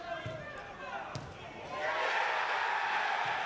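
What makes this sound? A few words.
football match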